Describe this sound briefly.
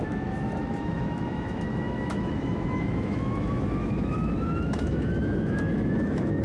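Airbus A321's turbofan engines spooling up to take-off thrust, heard inside the cabin.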